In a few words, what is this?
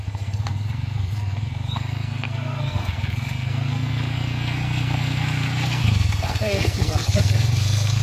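motorcycle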